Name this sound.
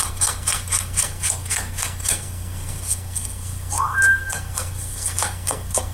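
ink applicator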